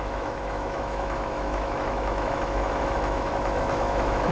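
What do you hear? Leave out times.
A steady mechanical hum with a deep drone and a few steady tones, slowly growing louder.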